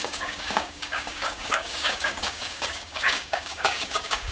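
Dog panting while walking in new rubber-soled dog boots, with soft irregular taps of the boots on concrete and thumps near the end.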